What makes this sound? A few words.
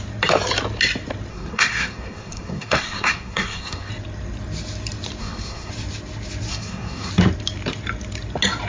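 cutlery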